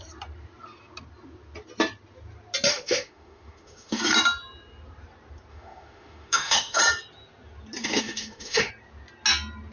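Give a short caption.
Stainless steel idli-stand plates clinking and clanking against each other and the steamer pot as the idlis are taken out: irregular sharp metal knocks with a short ring, several coming in quick clusters.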